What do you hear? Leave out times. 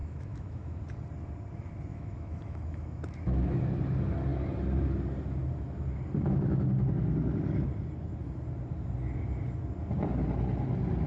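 Transit bus engine pulling away under power.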